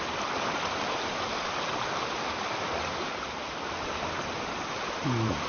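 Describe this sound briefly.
Small mountain stream flowing over rocks close by: a steady, even rush of water.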